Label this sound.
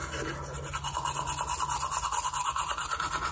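toothbrush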